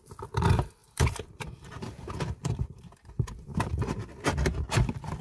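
Cardboard box being opened by hand: packing tape picked and peeled, flaps and packaging scratched, rustled and tapped in irregular clicks, with a sharper knock about four and a half seconds in.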